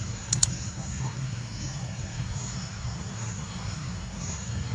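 Outdoor ambience: a short, high, rising chirp repeats about once every second over a steady low rumble, with two sharp high clicks about half a second in.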